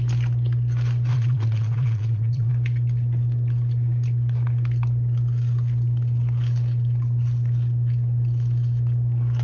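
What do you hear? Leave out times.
Paper fast-food wrapper crinkling and tearing as it is handled, with crunching and chewing of food, in many short crackles. A steady low hum runs underneath and is the loudest part.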